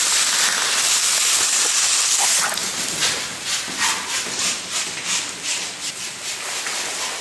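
Rustling and scuffing of a caver's oversuit and gear while moving through a cave passage. A loud rushing hiss fills roughly the first three seconds and cuts off abruptly; after that come quieter, irregular scrapes and rustles.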